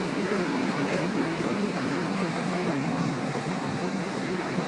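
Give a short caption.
Heavy hurricane surf breaking along the beach, mixed with wind, as a steady rushing noise.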